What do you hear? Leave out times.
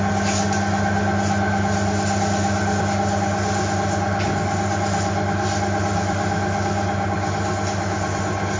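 A steady machine hum with a higher whine above it, unchanging throughout, with a few faint clicks.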